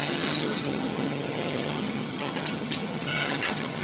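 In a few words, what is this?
vehicle, hacksaw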